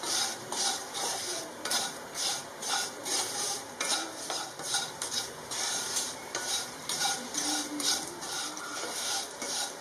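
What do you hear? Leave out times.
Brinjal (eggplant) pieces sizzling in oil in a frying pan.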